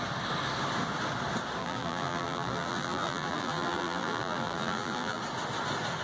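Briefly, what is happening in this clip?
Moving passenger train's wheels running over the track, a steady dense rumble and rail noise heard from aboard the Khyber Mail Express coach.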